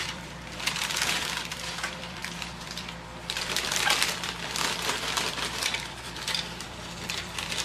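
Crinkling of a Doritos bag as handfuls of tortilla chips are pulled out, with light clatter as the chips are dropped onto a plate. The crackling comes in irregular bursts.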